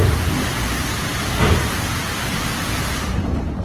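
Water spray in an automatic car wash hissing steadily, with two dull thumps, then cutting off about three seconds in, leaving a lower rumble.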